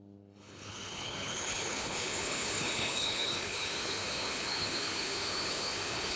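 Jet engine running up: a rushing noise fades in about half a second in and holds, with a high whine that rises slowly and steadily in pitch.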